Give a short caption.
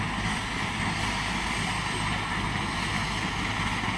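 Air-ambulance helicopter running on the ground: its turboshaft engine and turning rotor make a steady, continuous noise.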